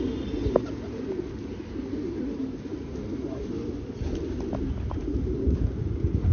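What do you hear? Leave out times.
A flock of domestic pigeons cooing, many low coos overlapping into a continuous burble.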